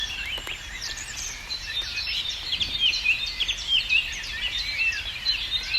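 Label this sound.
birds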